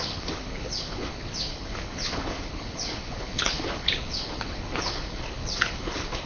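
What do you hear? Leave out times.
A bird calling.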